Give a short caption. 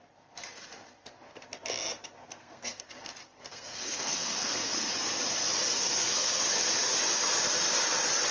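Model train running on sectional track laid on a hard floor: the small electric locomotive's motor and the freight wagons' wheels make a steady running noise.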